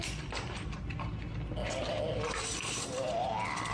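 A small cardboard box of shiny pink planner binding discs being opened, with a few sharp clicks, then the discs clinking and rattling together as they come out of the box.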